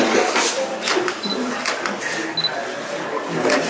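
Camera shutter clicks as a posed photo is taken: about half a dozen short, sharp clicks at irregular moments. Faint voices murmur in a quiet room.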